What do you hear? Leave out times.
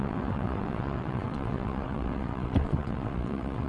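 Steady outdoor background noise, a low even rush.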